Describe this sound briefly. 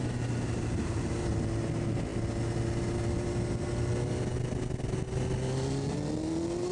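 Suzuki GSX-R 1000's inline-four engine running as the motorcycle rides along, under a steady wash of wind noise.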